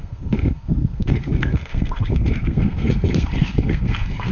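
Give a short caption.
Metal spoon stirring raw eggs into a milky liquid in a plastic bowl: many quick clicks and scrapes of the spoon against the bowl, with liquid sloshing, over a steady low rumble.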